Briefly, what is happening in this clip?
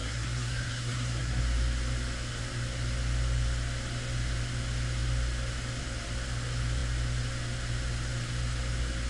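CNC vertical machining centre milling a plate under flood coolant: a steady low machine hum with a fainter hiss of coolant spray, unchanging throughout.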